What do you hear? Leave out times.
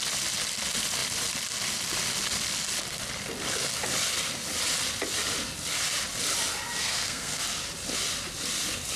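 Small whole fish frying in hot oil in an aluminium wok.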